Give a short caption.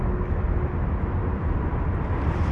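Steady low outdoor rumble.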